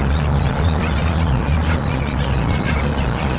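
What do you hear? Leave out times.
Black skimmer colony calling: many short, high calls over a steady low rumble.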